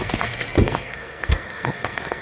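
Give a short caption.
A dozen or so sharp light clicks and knocks at irregular intervals, over a faint steady hiss.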